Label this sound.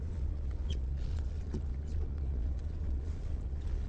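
boat engine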